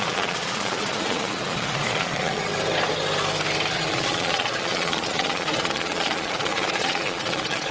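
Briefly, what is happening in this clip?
Jeep Wrangler running with its rear drivetrain turning a rear wheel: a steady engine and driveline running sound, with no sudden changes.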